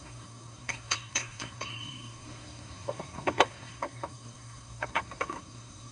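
Metal sockets and tools clinking and clattering against each other, a dozen or so light clicks with short metallic ringing, as the right size is sought. A faint steady low hum lies underneath.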